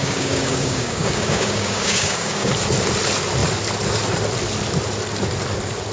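RIB under way: its engine running with a steady low hum, under the rush of water against the hull and wind buffeting the microphone.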